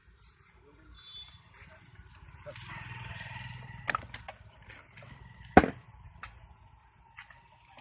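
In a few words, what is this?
bicycle riding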